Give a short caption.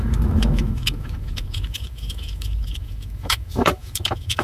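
Irregular metallic clicks and clinks of a vintage battery cell tester being taken apart by hand, its steel prong brackets and frame knocking together as they are handled.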